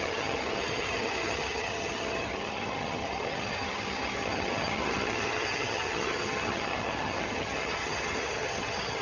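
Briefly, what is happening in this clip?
Hoover React Powered Reach Premier vacuum cleaner running steadily as it is pushed over a hard tile floor, its motor whine carrying a steady high tone.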